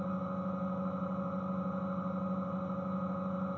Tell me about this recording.
This factory is using biogas in aim to produce energy. Gas comes from the biggest dump of Belgium. Recording of a biogas generator, using contact microphone placed on a valve.